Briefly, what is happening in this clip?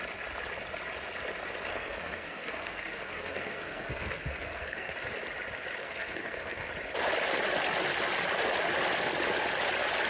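Water gushing from a hose and splashing into a concrete trough as offal is rinsed under it, a steady rush of water.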